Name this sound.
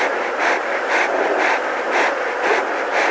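lion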